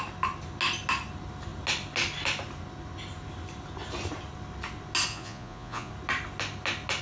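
Eating sounds: a ceramic soup spoon clicking against a glass rice bowl and the lips smacking while chewing. There are about a dozen sharp clicks in three clusters, with a pause in the middle.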